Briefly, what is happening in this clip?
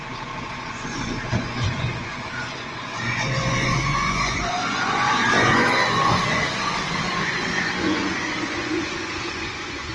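Garbage truck working curbside carts in the rain: its diesel engine runs steadily under a series of sharp knocks.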